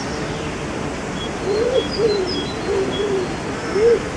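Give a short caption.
Birdsong.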